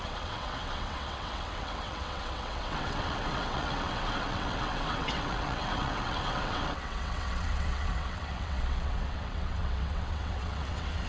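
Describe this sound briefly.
KiHa 58 diesel railcar's DMH17 diesel engines idling.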